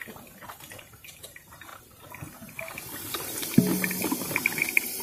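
Mr. Coffee drip coffee maker brewing, with coffee trickling and dripping into the glass carafe. Faint scattered drips at first, then a hiss builds from about three seconds in, with a short low hum partway through.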